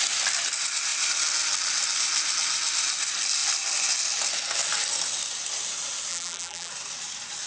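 Small motorized toy bullet train running, its motor and gears whirring with a fast rattling clatter. It grows a little quieter about five and a half seconds in.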